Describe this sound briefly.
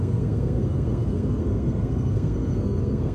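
Cabin noise of a Boeing 717-200 rolling along the runway after landing, dominated by the Rolls-Royce BR715 turbofan mounted just behind the window: a steady rumble with a high whine.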